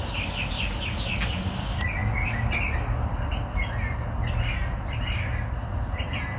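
Small birds chirping over and over, short quick chirps, over a steady low background rumble; a faint high hiss stops about one and a half seconds in.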